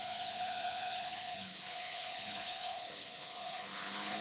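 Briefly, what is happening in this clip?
Blade 450X brushless electric RC helicopter's motor and rotor whine.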